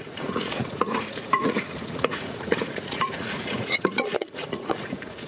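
Wooden spoon stirring and scraping inside a clay cooking pot with many small knocks and clinks, over hot oil sizzling as cashews are dropped in to fry.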